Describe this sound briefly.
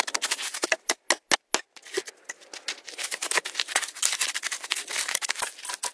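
Small metal mattock chopping and scraping into dry, stony soil, with loosened dirt and pebbles rattling.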